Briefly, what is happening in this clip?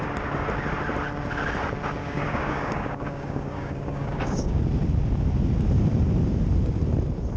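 Wind rushing and buffeting the microphone of a skydiver's camera under an open parachute canopy, swelling and easing in gusts.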